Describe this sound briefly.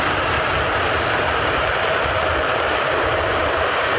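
Boeing 747 freighter's four jet engines on the landing rollout: a loud, steady roar with a faint whine over it, on a wet runway.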